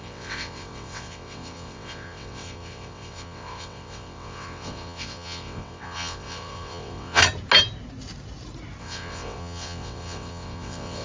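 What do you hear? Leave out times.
Hands working on a wooden chopping board: papery skin crackling as a garlic clove is peeled, scattered soft clicks, and a few sharp knocks, the loudest two close together late on.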